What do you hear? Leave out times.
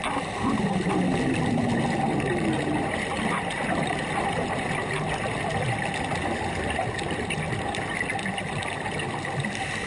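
Underwater ambience picked up through a dive camera's housing: a steady hiss and hum.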